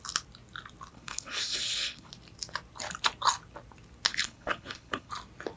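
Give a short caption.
Crispy fried chicken wings being bitten and chewed: many sharp crunches of the fried batter, with chewing between bites.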